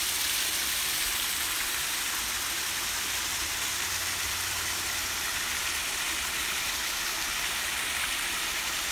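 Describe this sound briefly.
Steady rushing of a large waterfall pouring into a natural pool, with a low rumble that swells and fades underneath.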